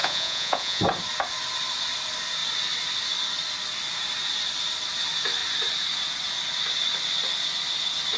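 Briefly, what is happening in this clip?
Band saw in a sawmill running and cutting through a large wood slab, a steady high-pitched hissing whine.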